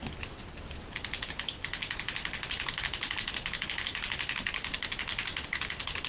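A container of gold ink being shaken hard, a mixing ball rattling inside it in rapid, even clicks. The shaking starts about half a second in and stops shortly before the end. The ink has been sitting a long time and needs mixing.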